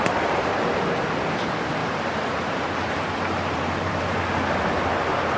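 Steady rush of a shallow river flowing over rocks.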